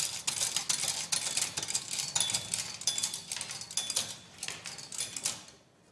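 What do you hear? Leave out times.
Kinetic sound machine with a large spinning metal disc, worked by a hand wheel: a dense, rapid metallic clicking and clinking with a high ringing tone now and then.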